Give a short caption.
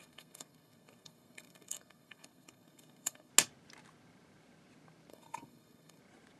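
Small plastic clicks and taps as a DVD is pressed off the centre hub of a clear plastic multi-disc case and lifted out.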